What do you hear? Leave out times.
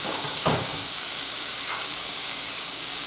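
Ground beef, black bean and corn mixture sizzling steadily in a skillet.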